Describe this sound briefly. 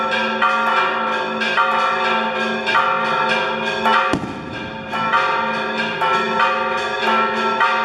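Church bells pealing in a quick, continuous rhythm.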